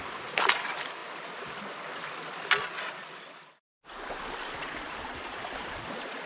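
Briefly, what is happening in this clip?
Shallow brook water rushing steadily over riffles.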